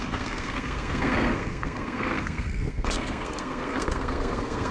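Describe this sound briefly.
2022 Nukeproof Dissent Comp mountain bike descending a rough dirt and gravel trail: tyres rumbling over the ground, with repeated sharp knocks and rattles from the bike over rocks and bumps.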